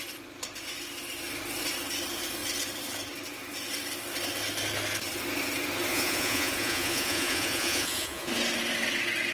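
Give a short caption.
Wood lathe running with a steady hum while a hand-held turning chisel cuts a spinning wooden masher blank, a rasping, scraping noise of shavings peeling off. The cutting comes and goes as the tool is eased off and set again.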